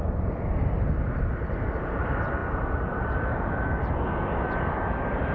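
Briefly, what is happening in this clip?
Japan Airlines Boeing 767-300 twin jet engines roaring as the airliner flies low overhead.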